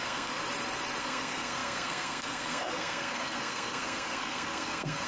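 Cardboard webcam packaging being handled: a small tick partway through, a light rustle, and a louder short scrape about four and a half seconds in, as the inner box slides out of its sleeve. A steady hiss runs underneath throughout.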